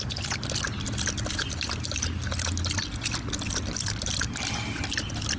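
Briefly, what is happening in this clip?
German Shepherd lapping water from a collapsible plastic bowl, a long run of quick wet laps over a low steady rumble.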